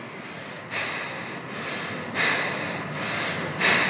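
A person breathing loudly, three breaths about one and a half seconds apart, each starting sharply and fading over about a second.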